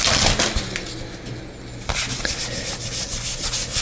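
Foil booster pack wrapper rustling as a stack of Magic: The Gathering cards is slid out, then the cards faintly rubbing against each other as they are fanned through, in light repeated strokes.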